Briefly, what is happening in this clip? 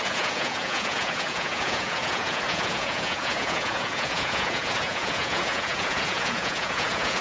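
Narada Falls, a tall waterfall flowing full after recent rainfall, rushing steadily as a loud, constant hiss of falling water. Faint voices can be heard now and then beneath it.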